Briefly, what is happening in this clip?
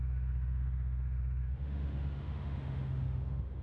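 ABT-tuned Audi RS6-R Avant C8's twin-turbo 4.0-litre V8 idling steadily through its OPF-deleted exhaust.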